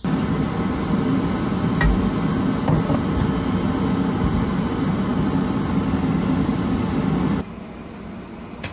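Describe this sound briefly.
Food cooking in a frying pan with a steady sizzle.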